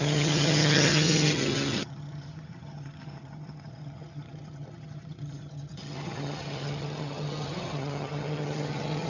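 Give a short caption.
Sport ATV engines at full throttle in a dirt drag race, revving higher and growing louder down the strip.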